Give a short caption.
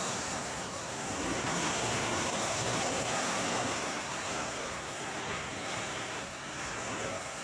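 Small surf waves breaking and washing up a sandy shore, the wash rising and falling in slow swells.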